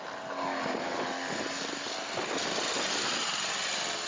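Vintage motorcycle engine running at speed as the bike approaches and passes, getting louder toward its loudest point about three seconds in.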